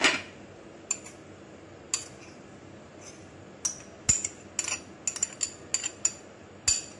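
A spoon clinking and scraping against a small ceramic bowl as cheddar cheese slices and cream are scraped out of it. The sharp clinks come a few at a time at first and quicker in the second half.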